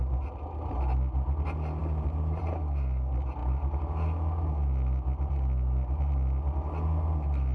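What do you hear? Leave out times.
ATV (quad bike) engine running loud and close while riding a dirt trail, its pitch stepping up and down as the throttle changes.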